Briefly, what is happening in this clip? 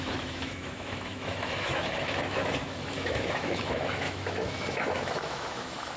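Diesel engine of a heavy earthmoving machine running under load, its low note shifting up and down a few times, with a dense clatter and crackle of stone and gravel being pushed and scraped.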